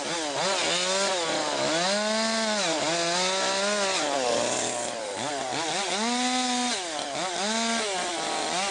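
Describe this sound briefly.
Petrol chainsaw carving into a log.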